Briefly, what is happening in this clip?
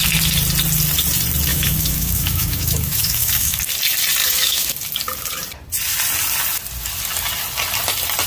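Breaded fish frying in hot oil, a steady sizzle and crackle.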